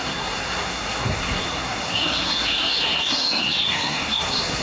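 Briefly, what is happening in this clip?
Small songbirds singing.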